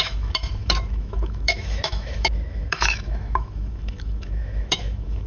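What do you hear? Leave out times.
Cutlery and dishes clinking: about a dozen sharp, irregular clicks and taps, as when a spoon knocks against a bowl or plate while panipuri are filled.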